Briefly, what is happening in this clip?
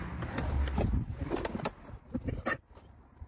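A passing car on the road.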